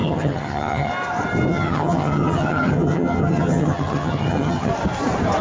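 Spectators' voices shouting and calling to runners going past, one voice holding a long call that bends in pitch from about a half to two seconds in, over steady outdoor background noise.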